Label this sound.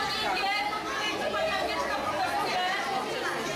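children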